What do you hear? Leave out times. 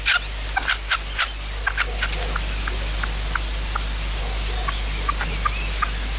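Red-legged partridge calling.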